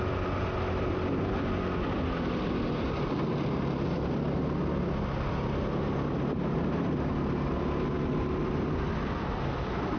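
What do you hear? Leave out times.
Onboard sound of a Kombikart Eco's 6.5 HP, 200cc four-stroke kart engine (GX200 type) running under race load. Its note rises and falls as the kart speeds up out of corners and slows into them.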